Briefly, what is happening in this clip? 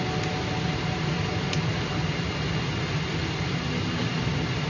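Steady low rumble of an airliner cabin heard from a passenger seat, the even hum of the aircraft's air and engine noise.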